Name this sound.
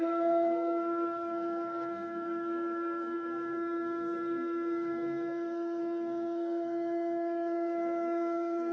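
siren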